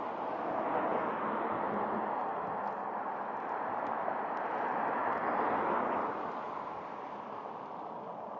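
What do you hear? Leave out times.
A passing vehicle's rushing noise.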